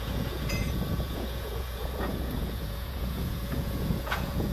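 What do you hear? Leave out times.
Truck-mounted borewell drilling rig running, a steady heavy low rumble.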